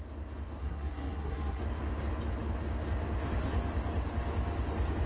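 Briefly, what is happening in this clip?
GE diesel-electric locomotives, an AC4400CW and an ES44AC, throttling up to pull the train away, their low engine rumble building steadily. Over it come three long blasts of the locomotive air horn.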